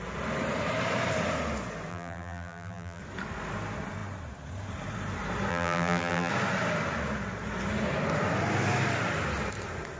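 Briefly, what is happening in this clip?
Mahindra Scorpio's engine labouring under load as the SUV climbs out of a dirt trench.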